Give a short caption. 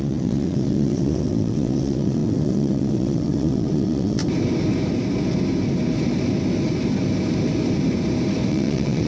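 Jet airliner heard from inside the passenger cabin: loud, steady engine and airflow noise.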